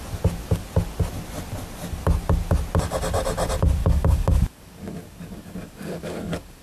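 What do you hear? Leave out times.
Prismacolor colored pencil scratching on paper in quick, repeated short strokes as fur is shaded.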